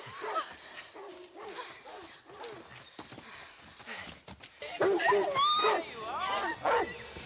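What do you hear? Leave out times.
TV drama soundtrack.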